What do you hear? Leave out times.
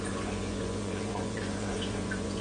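Aquarium water dripping and trickling.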